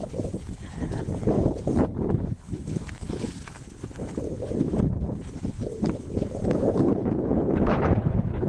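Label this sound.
wind noise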